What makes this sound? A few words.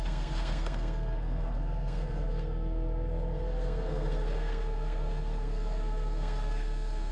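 forestry mulcher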